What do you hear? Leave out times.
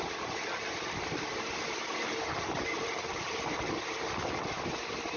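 Passenger train running at speed, heard from an open coach door: irregular knocking and clatter of the wheels over the rails, mixed with the rush of a long goods train of open wagons going by on the next track.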